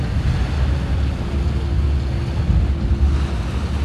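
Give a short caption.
Wind buffeting the microphone over a steady low rumble and the wash of harbour water.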